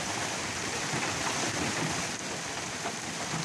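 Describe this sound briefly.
Hail mixed with rain falling hard on grass, pavement and parked cars.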